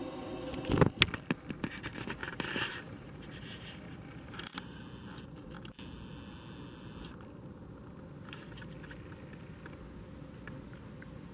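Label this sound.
scratching noise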